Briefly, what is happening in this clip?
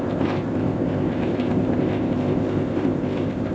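Class 20 diesel locomotive with an English Electric eight-cylinder engine, running steadily on the move.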